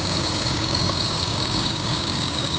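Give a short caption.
Heavy truck's diesel engine running steadily. It is pulling a lowbed trailer loaded with a dozer.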